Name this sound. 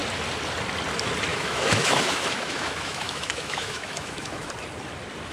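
ocean waves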